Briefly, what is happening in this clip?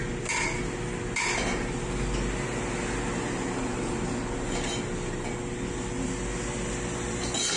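A few sharp metal clinks and knocks of hand tools on a motorcycle exhaust being removed.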